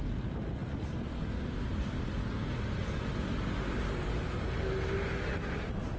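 Ride noise from a motorcycle moving through city traffic: steady engine and road rumble with wind on the microphone.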